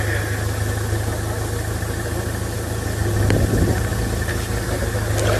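A vehicle engine idling with a steady low hum, with one brief click a little past halfway.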